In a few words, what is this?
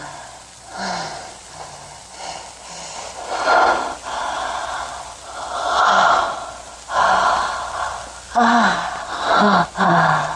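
human voice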